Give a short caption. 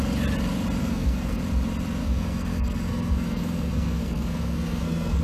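Engine of a 1500 hp Chevrolet S10 street truck, heard from inside the cab. It idles with a low, uneven rumble.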